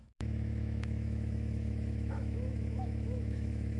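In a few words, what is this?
vehicle engine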